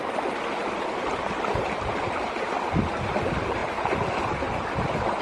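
Fast, swollen stream water rushing and churning through a stone culvert in a steady rush.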